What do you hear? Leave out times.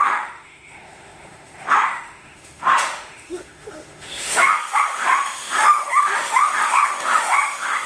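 Small dog barking.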